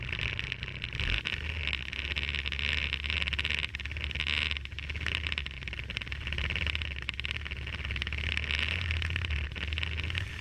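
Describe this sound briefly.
Snowmobile engine running steadily while riding across open snow, with a constant high hiss over it.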